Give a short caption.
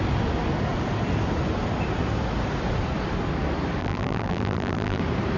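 Steady city road traffic noise, cars passing on a wide road, swelling a little now and then as vehicles go by.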